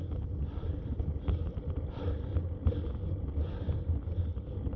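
Wind buffeting the microphone of a camera mounted on a bicycle climbing a steep hill, a heavy, unsteady low rumble over a steady hiss, with a few faint ticks.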